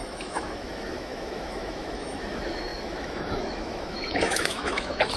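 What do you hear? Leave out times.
Shallow stream water running steadily.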